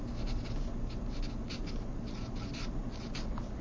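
Sharpie felt-tip marker writing on paper: a quick, irregular run of short scratchy pen strokes.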